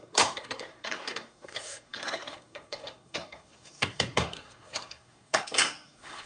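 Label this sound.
workshop handling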